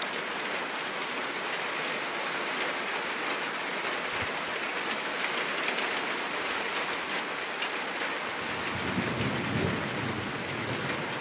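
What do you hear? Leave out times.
Heavy rain falling steadily on a roof, with scattered drop ticks.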